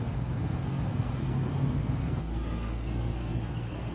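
A motor vehicle's engine running with a steady low hum, which deepens and grows stronger about two and a half seconds in.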